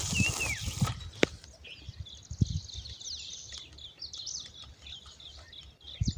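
A spinning-rod cast with a spoon lure: a rushing hiss of line paying off the reel spool for about a second and a half. After that, birds chirp repeatedly in short high calls, with a few soft knocks.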